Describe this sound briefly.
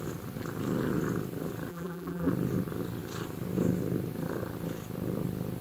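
Oriental cats purring quietly and steadily while curled up together.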